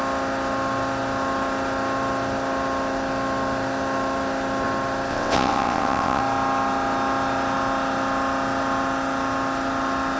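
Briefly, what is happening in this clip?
Hyd-Mech S-25A hydraulic horizontal band saw running: a steady electric motor and hydraulic pump hum with several even tones. Sharp clicks and clunks come a few times as the console controls are worked and the saw head is raised, and the hum shifts slightly at some of them.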